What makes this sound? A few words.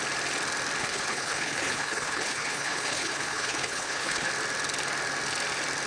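film projector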